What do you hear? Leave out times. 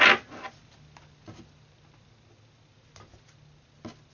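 A deck of tarot cards being shuffled by hand.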